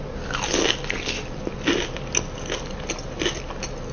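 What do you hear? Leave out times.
Close-miked biting and chewing of crispy breaded fried chicken tenders.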